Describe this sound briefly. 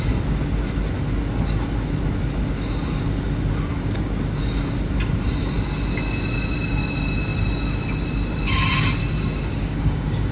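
ICE 4 (Class 412) high-speed train pulling slowly out of the station, a steady low rumble of its running gear on the rails.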